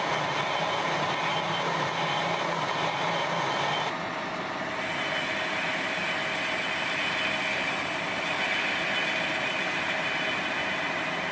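Metal lathe turning a cast steam-pump cylinder liner, the tool cutting into its end under a slow, fairly heavy cut through the casting's sand and scale. A steady cutting noise that eases briefly about four seconds in.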